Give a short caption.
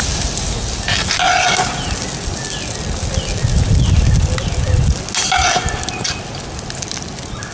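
A metal spatula stirring and scraping thick chili in a cast iron Dutch oven.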